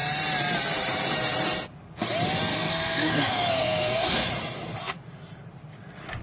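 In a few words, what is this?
cordless drill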